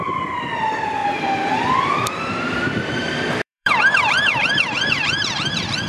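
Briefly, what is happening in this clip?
UK emergency vehicle sirens.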